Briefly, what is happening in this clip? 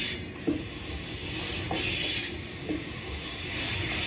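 Double-deck TGV Duplex high-speed trainset rolling past along the platform.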